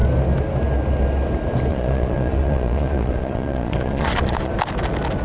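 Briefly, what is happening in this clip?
Solowheel electric unicycle's hub motor whining over tyre rumble on asphalt, the whine rising and falling with speed and holding steady at times.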